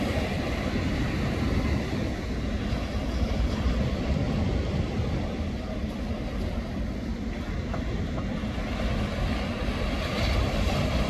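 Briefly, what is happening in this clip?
Small shore waves breaking and washing up the sand over a steady low rumble.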